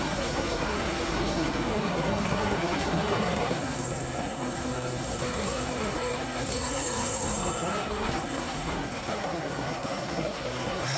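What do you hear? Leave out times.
Empty freight hopper cars rolling past on steel rails, the wheels squealing in thin high-pitched notes that come and go over a steady rumble.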